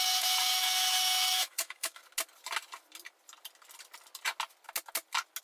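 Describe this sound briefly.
Sped-up workshop audio.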